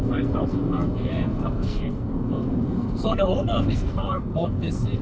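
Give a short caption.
Steady engine and road drone inside the cabin of a moving Alfa Romeo 156, with a man's voice talking over it.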